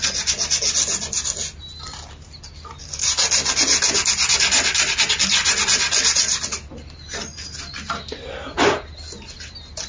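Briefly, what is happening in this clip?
Rusty magnet on a riding mower's flywheel being sanded by hand: quick back-and-forth rubbing strokes in three spells with short pauses between. The rust is being scrubbed off to help the engine get the spark it needs.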